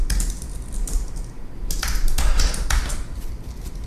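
Computer keyboard typing: irregular keystrokes, busiest and loudest about two seconds in.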